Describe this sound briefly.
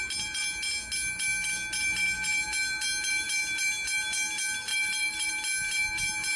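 Level-crossing warning bells ringing rapidly and continuously, a fast even ding with a bright metallic ring, signalling an approaching train.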